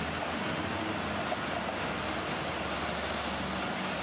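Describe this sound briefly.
City street traffic: cars and buses running past with steady road noise and engine hum, and a few brief knocks.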